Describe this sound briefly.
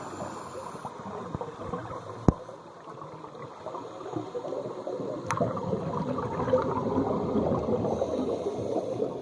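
Scuba divers' exhaled regulator bubbles gurgling underwater, swelling and fading in long waves with the breaths.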